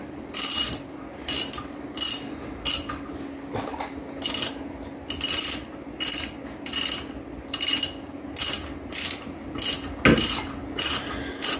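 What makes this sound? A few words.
ratchet wrench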